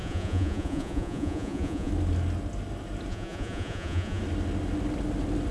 Poznan, Mateckiego street, kitchen - dishwasher
dishwasher doing its cycles. At the end of every 'beat' the machine makes a low frequency thump. The recorder mics were not able to pick it up but when you are in the room it really puts pressure on your ears. (sony d50)